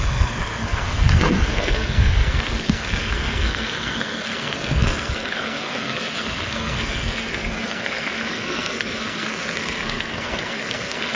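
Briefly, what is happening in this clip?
Steady splashing of a pond's aerator fountain, a continuous even rush of falling water. A few short knocks come through it.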